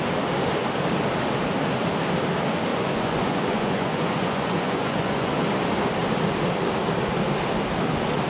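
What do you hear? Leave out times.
Waterfall rushing steadily: an even, unbroken roar of falling water with no other sounds standing out.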